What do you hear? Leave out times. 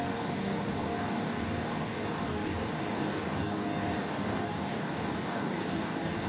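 Mobile crane's diesel engine running steadily under load while it hoists a large water tank.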